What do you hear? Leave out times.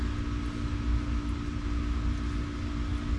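A steady mechanical hum with a low rumble underneath runs throughout. A few light knocks and scrapes come from a knife working fish fillets on a metal cleaning table.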